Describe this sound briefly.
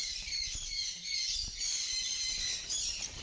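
A flock of caged small parrots, conures among them, keeping up a dense, continuous shrill chatter of rapid calls.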